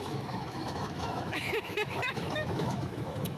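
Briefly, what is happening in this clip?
Children's ride-on train running around its small circular rail track: a steady rumble of its wheels and motor.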